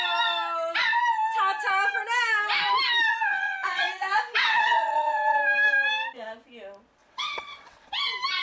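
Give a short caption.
A dog howling in long calls that glide up and down in pitch.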